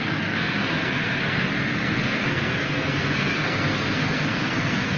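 Several dirt karts with clone engines, small single-cylinder four-strokes, racing together in a steady, unbroken drone.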